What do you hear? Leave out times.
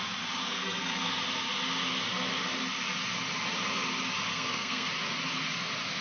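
Model train running along the layout's track.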